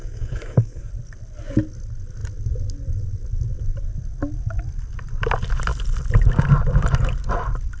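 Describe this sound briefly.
Muffled sound of shallow sea water around a camera held just under the surface: a steady low rumble and sloshing, broken by scattered sharp clicks and knocks.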